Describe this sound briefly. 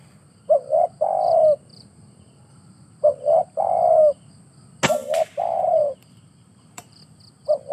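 Doves cooing.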